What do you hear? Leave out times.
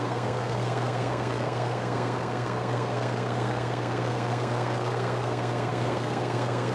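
Light propeller plane's engine and propeller running steadily, a constant low drone heard from inside the cabin.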